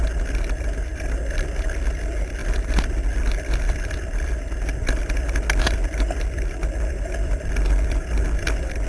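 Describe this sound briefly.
Mountain bike riding over a dirt forest trail, heard through the bike-mounted camera.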